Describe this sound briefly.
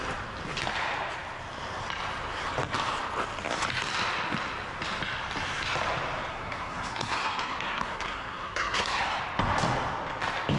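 Ice hockey session: a steady scrape of skate blades on ice with frequent sharp clacks of sticks and pucks and occasional heavier thuds against the boards. Voices are in the background.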